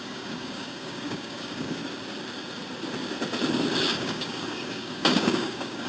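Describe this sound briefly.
Freight locomotive running at speed, with the steady rumble of wheels on rail heard from the front of the locomotive.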